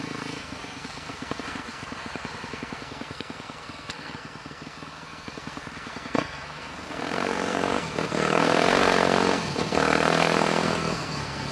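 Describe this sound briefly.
A Yamaha WR250F dirt bike's 250 cc four-stroke single-cylinder engine running as the bike is ridden.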